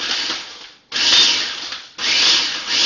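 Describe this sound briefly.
Food processor motor running steadily as it grinds dry, hard leftover gingerbread into crumbs for ginger flour: a loud, even whir with a thin high whine.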